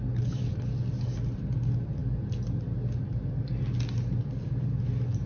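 A person chewing chocolate, with a few faint clicks and rustles, over a steady low hum.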